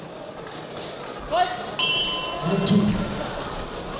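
A boxing ring bell sounds once for just under a second, signalling the start of a round. Voices can be heard around it.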